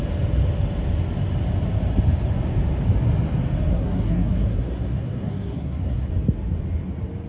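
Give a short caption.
Stainless-steel double-deck Intercity electric train running close past the platform, a steady low rumble of wheels on rail.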